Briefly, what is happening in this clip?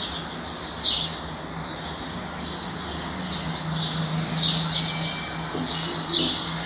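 Birds chirping.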